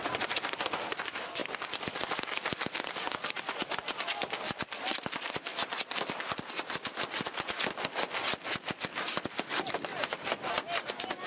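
Street batteria: a long chain of firecrackers laid out along the ground going off one after another in a rapid, unbroken crackle of sharp bangs, many per second.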